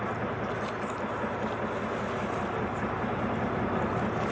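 A boat's engine running steadily at idle: an even low hum under a steady wash of noise.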